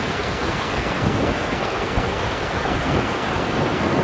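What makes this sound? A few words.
wind noise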